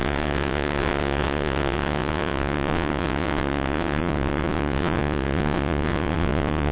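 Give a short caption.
Loud wind rush on the microphone over a 150 cc motorcycle engine running flat out at a steady high note.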